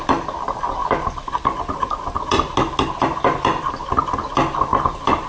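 Metal spatula stirring liquid soft-bait plastic in a glass measuring cup: continuous scraping against the glass, broken by sharp, irregular clinks several times a second, as white colorant is mixed in.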